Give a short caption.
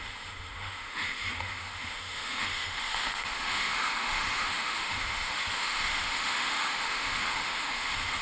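Sea kayak paddling: water slapping and splashing against the hull and paddle, with a few sharp splashes.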